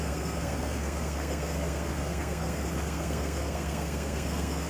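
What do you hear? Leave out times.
Preet 949 combine harvester's four-cylinder diesel engine running at a steady speed.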